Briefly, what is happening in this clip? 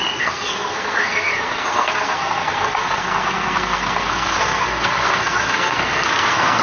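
Motor oil pouring from a plastic jug into an engine's oil filler neck.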